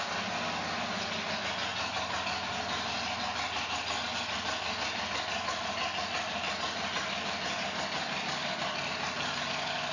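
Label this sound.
motorcycle engine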